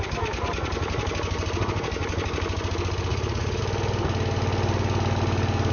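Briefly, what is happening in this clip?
Case 222 garden tractor engine turning over on the starter and firing unevenly.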